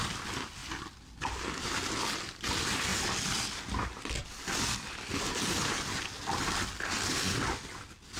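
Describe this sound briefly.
Plastic bubble wrap being crinkled and torn open by hand.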